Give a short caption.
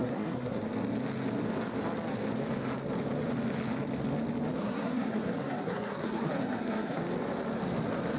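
A grid of classic saloon racing cars with their engines running together, idling steadily, with occasional revs rising and falling in pitch.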